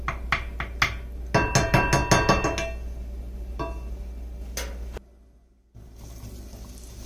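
Wooden spoon tapping and scraping as grease is scooped from a glass jar into a cast-iron skillet: a few single clicks, then a quick run of ringing clinks about one and a half seconds in.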